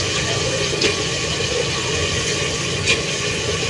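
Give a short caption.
Onion-tomato masala sizzling steadily in a steel pot under freshly added soaked masoor lentils, a wet, hissing frying sound with a few faint pops.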